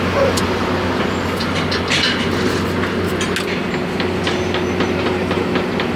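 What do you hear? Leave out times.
A steady low mechanical drone, like a large engine running.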